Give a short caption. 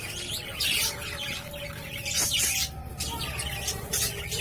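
Budgerigars chattering and squawking.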